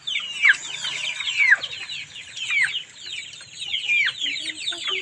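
A flock of white chickens cheeping continuously as they feed: many overlapping short, high, falling chirps, with a longer falling call about once a second.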